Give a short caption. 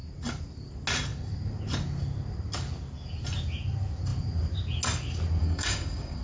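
Long-handled metal digging tool chopping into hard, dry ground.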